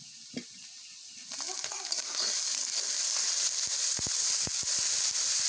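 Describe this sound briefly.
Sliced onions and spice pastes sizzling and crackling in hot oil in an iron karai.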